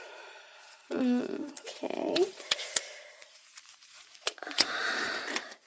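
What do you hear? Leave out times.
A woman struggling to pull a tight glove onto her hand: the glove rustles and stretches, with a couple of sharp clicks. Under it she makes strained hums and short laughs.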